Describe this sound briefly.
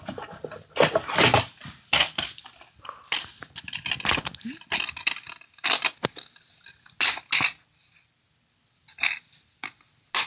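Plastic DVD cases handled and rustled.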